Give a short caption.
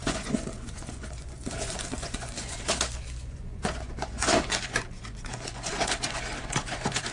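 Trading-card pack wrappers crinkling and tearing open, with cards handled and set down in stacks, in irregular crackles and clicks.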